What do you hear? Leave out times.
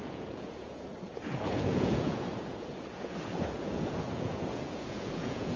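Sea waves washing in with some wind.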